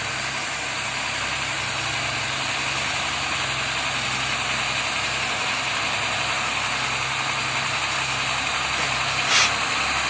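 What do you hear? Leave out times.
Heavy trucks' diesel engines running low and steady, slowly growing louder, under an even hiss.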